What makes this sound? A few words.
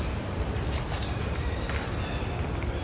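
bird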